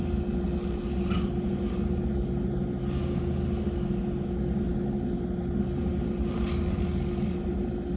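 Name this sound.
rumble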